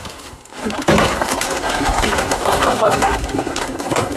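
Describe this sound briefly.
Domestic pigeons cooing.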